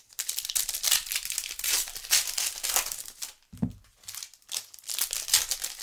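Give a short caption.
Donruss 2021 Baseball card-pack wrappers being torn open and crinkled in a run of scratchy rustles.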